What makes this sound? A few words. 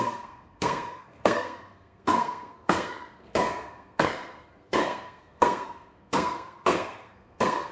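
pickleball paddle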